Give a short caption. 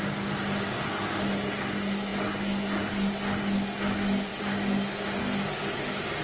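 Whirlpool front-loading washing machine running with a steady hum.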